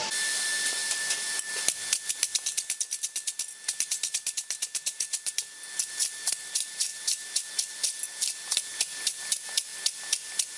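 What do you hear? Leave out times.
Hand hammer striking hot steel on the anvil while forging a toasting fork.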